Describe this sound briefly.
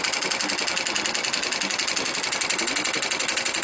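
Elmer's #8 Scotty model steam engine running steadily on compressed air.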